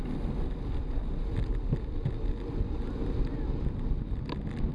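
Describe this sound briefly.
Wind buffeting the microphone of a bicycle-mounted camera moving at about 15 mph: a steady low rumble.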